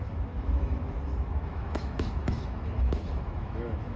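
Four punches from boxing gloves landing on a heavy bag: three quick strikes in about half a second, then a fourth just over half a second later, fitting a jab, cross, hook and left hook to the body. A low rumble runs underneath.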